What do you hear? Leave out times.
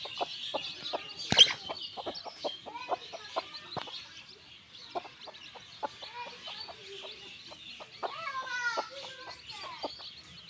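Chickens clucking in short repeated calls, with chicks peeping in a high, steady twitter.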